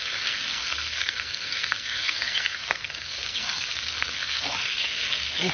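Pork pieces frying in hot oil in a metal pan, a steady sizzle.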